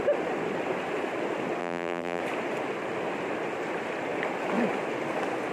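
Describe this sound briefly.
Shallow rocky river running steadily over rapids.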